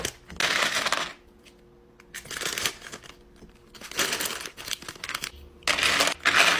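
Tiny miniature bottle charms clattering and rattling against each other as they are scooped by hand into a clear plastic bag, with some bag crinkle. The sound comes in about four bursts with short pauses between.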